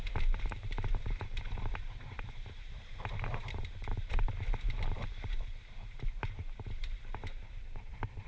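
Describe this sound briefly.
Downhill mountain bike descending a dirt and gravel trail: tyres rolling and crunching over the ground, with frequent clicks and knocks from the bike rattling over bumps, over a constant low rumble of wind on the helmet camera's microphone.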